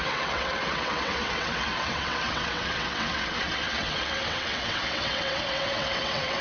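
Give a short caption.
A 1948-49 Great Western O scale model of a 4-4-0 American-type steam locomotive running steadily on the layout track: a continuous whir of its electric motor and gearing, with the wheels rolling on the rails.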